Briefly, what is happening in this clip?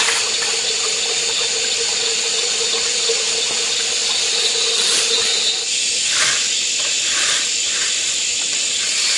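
Steady high-pitched chorus of insects such as crickets.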